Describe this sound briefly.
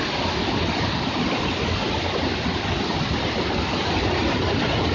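Rushing floodwater and heavy rain, a steady rush of water noise.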